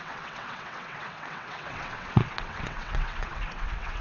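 Audience applause: steady clapping from many hands, with a single thump about halfway through.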